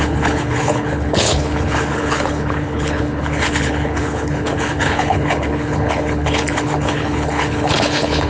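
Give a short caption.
Soft rustling of a paper napkin being wiped over a face.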